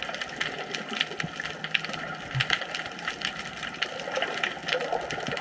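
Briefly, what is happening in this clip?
Underwater ocean ambience: a steady, dense crackle of fine clicks over a soft hiss.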